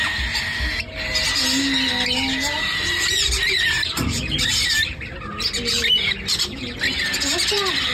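Several small parrots chirping and squawking, short calls that rise and fall and overlap one another.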